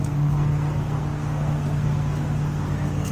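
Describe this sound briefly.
Steady low machine hum holding one pitch throughout, with a few faint light clicks over it.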